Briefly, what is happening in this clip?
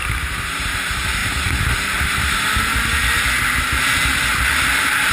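Snowmobile two-stroke engine running hard under load while ploughing through deep snow, with rough knocks and clatter from the sled.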